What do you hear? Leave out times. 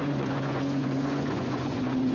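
Flipsky 70165 brushless electric motor driving a SUP board at speed.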